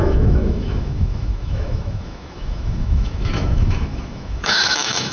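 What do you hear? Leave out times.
Abrasive chop saw cutting steel square tubing.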